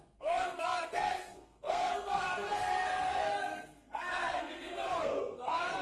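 A man praying aloud in a loud, impassioned shouting voice, in three long drawn-out phrases with short breaths between them.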